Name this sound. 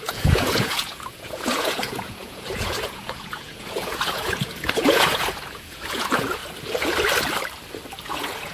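water splashing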